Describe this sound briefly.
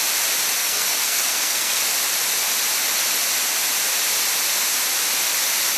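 Small waterfall rushing steadily over rock ledges, a continuous roar of falling water.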